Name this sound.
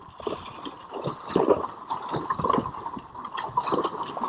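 horse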